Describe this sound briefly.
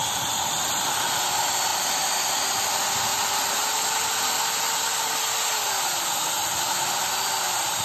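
Corded electric drill boring through the flattened end of a metal pipe.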